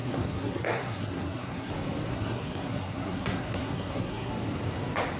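Kitchen utensils and dishes clinking and knocking in a commercial kitchen, about five sharp hits, the loudest near the end, over a steady low rumble.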